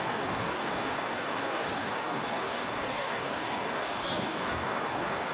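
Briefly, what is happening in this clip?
Outdoor city street ambience: a steady, even rushing hiss of traffic and air.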